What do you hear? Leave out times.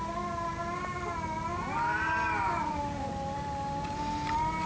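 Two cats yowling at each other in an aggressive standoff, the threat caterwaul that comes before a cat fight.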